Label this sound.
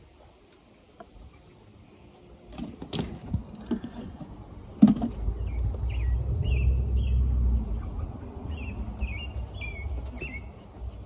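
wind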